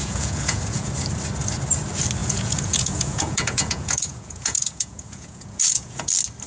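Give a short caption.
Socket ratchet tightening a bolt on a front brake caliper.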